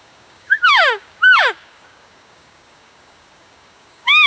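Three short cow-elk calls, each sliding steeply down in pitch: two close together about half a second in, and a third near the end.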